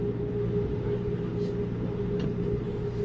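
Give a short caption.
Amtrak Cascades passenger train running, heard on board: a steady rumble and hum, with a few light clicks.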